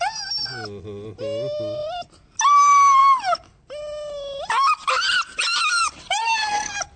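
Rottweiler puppy crying so loudly in a string of about eight drawn-out, high-pitched cries, the loudest about two and a half seconds in. It is crying from fear and pain while held down for an injection.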